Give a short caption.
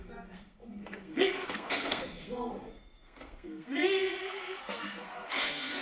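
Loud wordless shouts from the sword fighters during a steel katana exchange.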